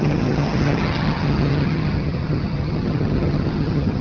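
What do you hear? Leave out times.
Loud, steady rush of whitewater rapids and falling water, heard close up from a kayak in the current. A deep rumble from water and wind buffeting the microphone sits under it.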